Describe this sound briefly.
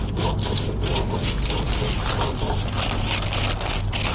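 Scissors cutting through thin tissue paper, the paper crinkling and rustling as it is held and fed: an irregular run of snips and crackles.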